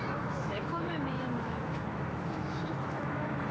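Steady road noise from traffic on the highway, with a few short, high-pitched voice-like calls near the start and about half a second in.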